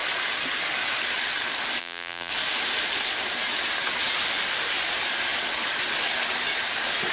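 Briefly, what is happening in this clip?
Pre-boiled mutton pieces sizzling in hot ghee with ginger-garlic paste in a steel kadhai.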